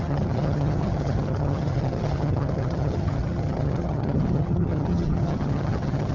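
Steady road and engine noise from a car moving at highway speed, heard from inside the cabin, with a low rumble swelling briefly about four and a half seconds in.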